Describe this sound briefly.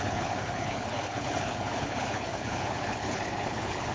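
Mini combine harvester running steadily as it cuts and threshes ripe rice: a loud, constant engine drone mixed with the clatter of its cutter and threshing drum.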